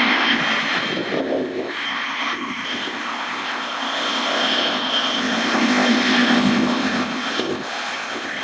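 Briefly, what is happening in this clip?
Jet airliner's engines running, with a steady high whine over a broad rush, growing gradually louder as the aircraft comes nearer.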